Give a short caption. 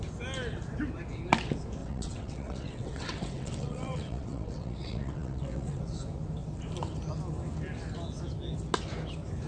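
Baseball field ambience: faint distant voices over a steady low hum. A few sharp knocks from the ball in play stand out.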